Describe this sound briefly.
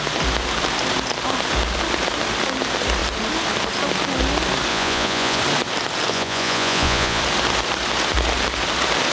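Heavy rain pouring down in a loud, steady hiss.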